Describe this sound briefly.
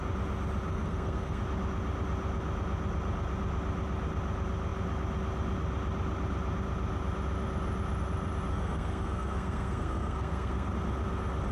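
Diesel trains running steadily in the station: an unbroken low engine rumble with a constant hum over it.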